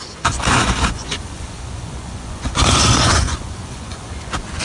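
Handling noise from a phone camera being gripped and moved into place: rubbing and scraping on the microphone in two bursts, the louder one a little under three seconds in.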